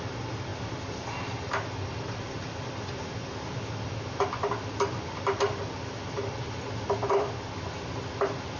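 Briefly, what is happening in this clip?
Scattered small clicks and taps of gloved hands working the wiring and screws at an electric water heater's element access panel, over a steady low hum.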